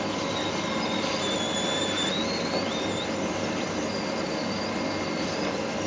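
Hot air rework gun blowing steadily onto a circuit board to desolder a small surface-mount capacitor: a continuous airflow hiss with faint high whistles that waver up and down.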